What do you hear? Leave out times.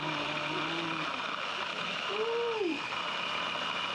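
An electric kitchen appliance's motor running at a steady speed with a constant whirring hum; it switches on suddenly just before and cuts off just after. Voices talk faintly under it.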